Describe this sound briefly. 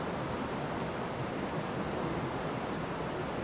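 Shallow rocky river rushing over boulders and small rapids.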